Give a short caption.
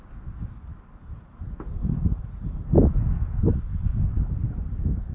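Wind buffeting the microphone in uneven gusts of low rumble.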